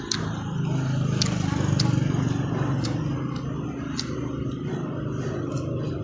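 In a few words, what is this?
engine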